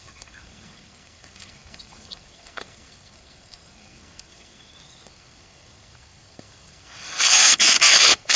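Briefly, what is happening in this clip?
Low background with faint scattered clicks.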